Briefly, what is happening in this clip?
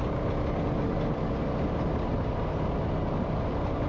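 Honda FourTrax Foreman ATV's single-cylinder engine running steadily while riding a dirt road.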